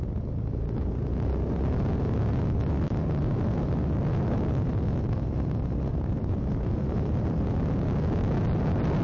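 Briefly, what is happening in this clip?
Honda NX650 Dominator's single-cylinder four-stroke engine running under way, with wind noise on the microphone.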